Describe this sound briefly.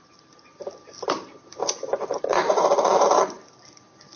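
Handling noise from hands working on a fishing rod's thread-wrapped reel seat.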